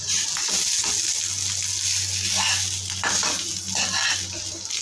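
A grated-potato patty sizzling in hot oil in a frying pan, while a metal spatula scrapes and taps against the pan several times as it pushes and shapes the patty.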